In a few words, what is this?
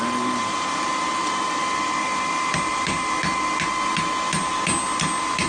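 hammer on anvil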